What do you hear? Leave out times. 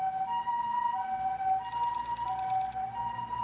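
Japanese ambulance siren: a wail sweeps up and down.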